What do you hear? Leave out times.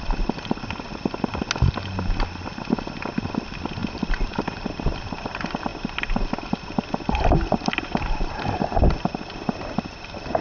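Irregular crackle of snapping shrimp on a Hawaiian reef, heard underwater as many sharp clicks of varying loudness, over a faint steady hiss.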